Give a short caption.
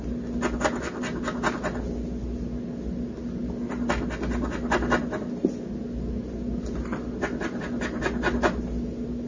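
A coin scratching the coating off a lottery scratch-off ticket, in quick short strokes. The scratching comes in four brief spells with pauses between them.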